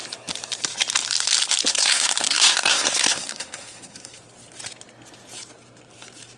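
Foil wrapper of a basketball trading-card pack crinkling loudly as it is torn open, for about four seconds. It is followed by faint rustling of the cards being handled.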